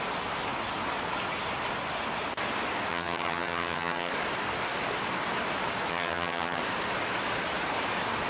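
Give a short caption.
Steady rain: an even hiss with fine scattered patter of drops.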